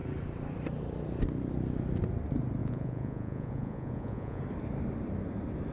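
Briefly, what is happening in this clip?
Motorcycle engine idling with road traffic around it.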